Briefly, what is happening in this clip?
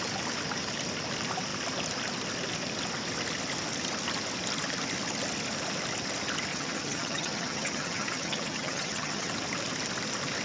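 Flooded river water rushing steadily over rocks, with a steady high-pitched tone above it.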